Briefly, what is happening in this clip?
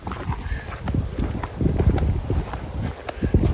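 Irregular thuds of footfalls on a dirt path, mixed with the rustle and knocks of a camera being carried along.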